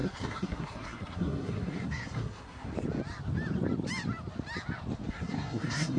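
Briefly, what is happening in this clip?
A flock of snow geese calling without pause: many short, overlapping honks. A gusty low rumble rises and falls beneath them.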